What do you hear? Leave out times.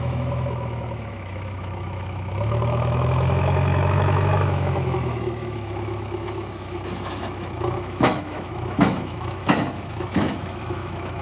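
JCB 3DX backhoe loader's diesel engine running and revving up and down as the machine works.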